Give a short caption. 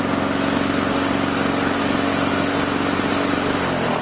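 Lawn-Boy 10520 mower's two-stroke F-series engine running under load as it cuts thick, damp grass.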